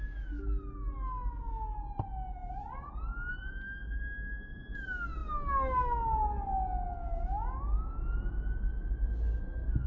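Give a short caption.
A siren wailing, its pitch rising quickly, holding.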